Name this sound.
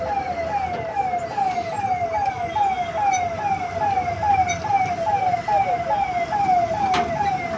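siren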